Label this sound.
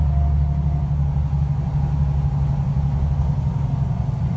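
bus engine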